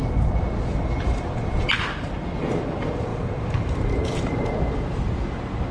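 Baseball bat striking a pitched ball once in batting practice: a single sharp crack about two seconds in, with a short ring after it.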